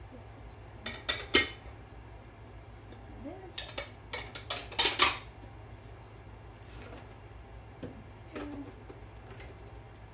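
Dishes and cutlery clinking and clattering as they are unloaded from a dishwasher and put away. There are two bursts of clatter, about one and a half seconds in and around four and a half seconds in, then a few lighter clinks.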